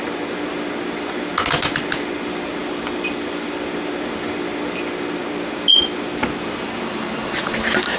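Clusters of sharp clicks and small rattles from handling wire leads and clip connections, once about one and a half seconds in and again scattered near the end, over a faint steady hum. A single short high beep sounds about five and a half seconds in.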